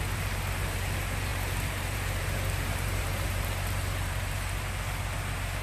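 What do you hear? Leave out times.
Heavy rain falling steadily on garden crops and trees, an even hiss with a low rumble underneath.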